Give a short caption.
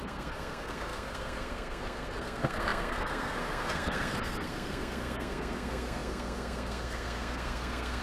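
A black Mercedes-Benz S-Class V12 sedan and the cars of its convoy drive off, over a steady low rumble.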